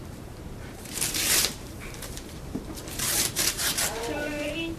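Wrapping paper being torn and crumpled off a gift box, two short rustling bursts, with a voice starting near the end.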